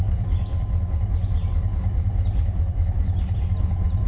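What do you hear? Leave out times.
Ford Bronco's engine running, heard from inside the cab: a steady low rumble with a fast, even pulse.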